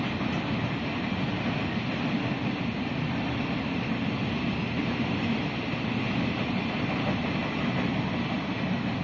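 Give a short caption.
Freight train rolling past: open wagons, covered wagons and empty flat cars clattering and rumbling on the rails.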